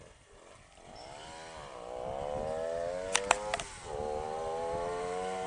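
A Benelli Cougar 65cc two-stroke motorcycle approaching, its engine growing louder from about a second in. The pitch dips and climbs again twice, and a couple of sharp clicks come about three seconds in.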